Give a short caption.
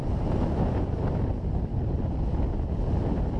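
Heavy wind buffeting on a hood-mounted GoPro's microphone as a 4x4 drives a gravel trail.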